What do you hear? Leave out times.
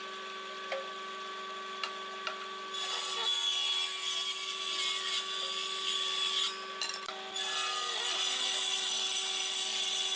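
Combination woodworking machine running steadily, with four long, loud stretches of cutting as pallet-wood boards are ripped on its table saw section; the motor keeps running between the cuts.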